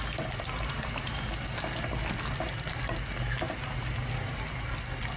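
Chicken in a thick spice gravy simmering and bubbling in a wok while a wooden spatula stirs it, with many small pops and scrapes over a steady low hum.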